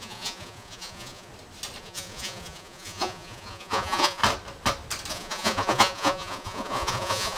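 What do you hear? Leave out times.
Hard plastic parts clicking and clattering as they are handled and fitted together by hand, in irregular runs.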